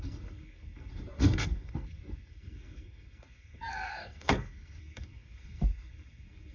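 Kittens scuffling and play-fighting, with a few sharp knocks and thumps against their plastic bed and one short, high-pitched kitten mew about halfway through.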